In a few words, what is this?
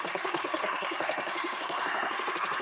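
tractor engine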